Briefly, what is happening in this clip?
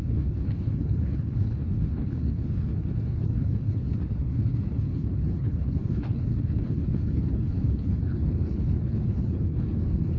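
Steady low rumble inside the cabin of an Airbus A330-300 on final approach: engine and airflow noise heard from a window seat behind the wing.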